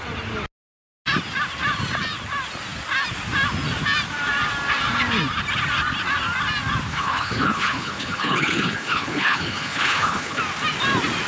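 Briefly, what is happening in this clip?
A flock of gulls calling over one another, many short, overlapping cries.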